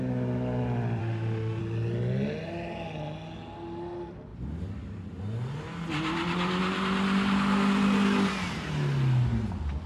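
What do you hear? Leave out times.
Cars pulling away one after another, their engines revving up and dropping between gear changes.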